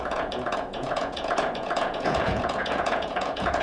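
Foosball table in play: the ball being tapped and controlled by the plastic figures, a quick irregular run of small clicks and knocks, over a steady mid-pitched hum.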